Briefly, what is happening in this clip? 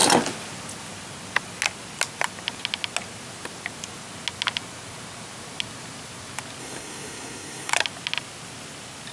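Handling noise.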